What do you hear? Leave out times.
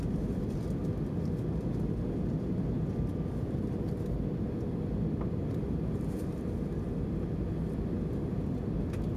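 Airbus A320 cabin noise on final approach: a steady low rumble of engines and rushing air, with flaps extended.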